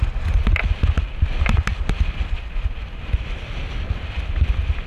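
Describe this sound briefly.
Mountain bike descending rocky dirt singletrack: wind rumbling on the microphone, with the tyres rolling over gravel and many sharp clicks and rattles as the bike bounces over rocks.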